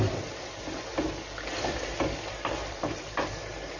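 A wooden spoon stirring minced-meat and tomato ragù in a frying pan, with light irregular taps of the spoon against the pan over a soft sizzle of the simmering sauce. A single sharp knock comes right at the start.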